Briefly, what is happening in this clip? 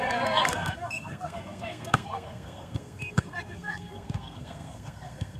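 Volleyball players calling and shouting to each other during a rally on grass, with several sharp slaps of hands striking the volleyball scattered through it.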